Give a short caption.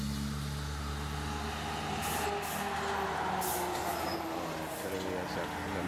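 A large engine running steadily, its pitch slowly rising and falling, with voices underneath.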